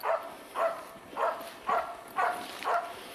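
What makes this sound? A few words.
dog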